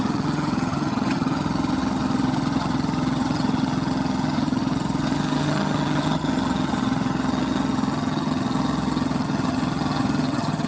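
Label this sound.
ATV engine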